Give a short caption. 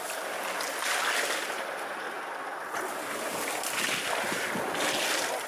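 Off-road 4x4 SUV driving through deep mud and water, its tyres churning and splashing the mud, with the engine running under load.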